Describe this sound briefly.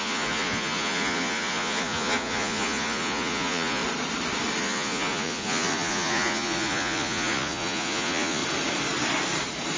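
Abrasive blast nozzle firing white fused alumina (white corundum) grit at a steel frame: a steady rushing hiss that dips briefly a few times.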